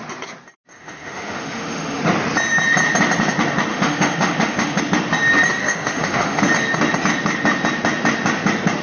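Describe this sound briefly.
Hydraulic breaker on an excavator hammering reinforced concrete, a fast, even train of blows.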